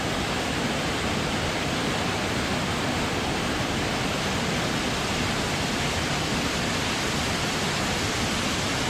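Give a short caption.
Waterfall's steady, even rushing noise.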